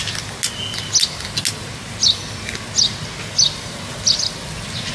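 A cigarette lighter clicking four times in quick succession in the first two seconds as it is struck to light a cigarette. A bird repeats a short high chirp about every two-thirds of a second.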